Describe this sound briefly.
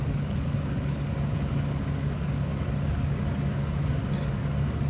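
Heavy diesel-powered aggregate machinery, a tracked screening plant and stacker conveyor, running steadily with a deep engine hum.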